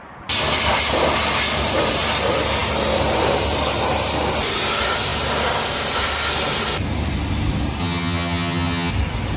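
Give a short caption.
High-pressure jet-wash spray blasting mud off a vehicle.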